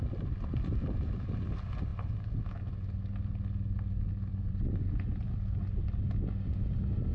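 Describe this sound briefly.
Chevrolet pickup truck's engine running as it pulls up, turns and reverses slowly across gravel up to a trailer hitch.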